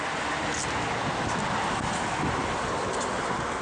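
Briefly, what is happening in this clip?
Street traffic noise: a car passes by.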